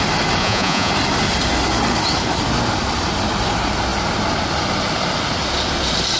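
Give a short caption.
Intercity bus's diesel engine running as the coach drives slowly past, growing louder as it nears and easing as it pulls away.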